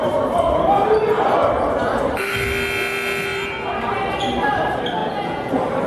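Gym scoreboard buzzer sounding once, a steady tone lasting just over a second about two and a half seconds in, calling the teams back from their benches onto the court. Crowd chatter echoes in the gym throughout.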